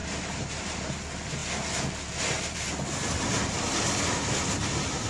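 Storm wind with heavy rain, a steady rushing noise with a low rumble and passing gusts.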